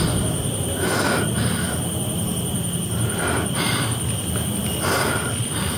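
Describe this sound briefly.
A woman crying quietly.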